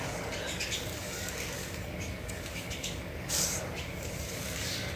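Dry soil and small gravel pouring from cupped hands onto a dirt pile, in short trickling falls, over a steady low rumble.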